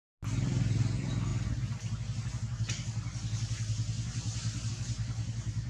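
Steady low engine-like hum with a constant high hiss above it. The sound cuts out completely for about half a second just after the start, then resumes unchanged.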